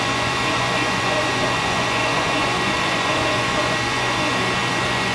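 Steady whirring hum of running machinery, holding one even level, with a low hum and a few constant high-pitched tones.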